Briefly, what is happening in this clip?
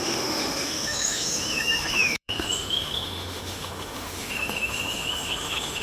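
Several wild birds calling and singing at once over a steady high buzz.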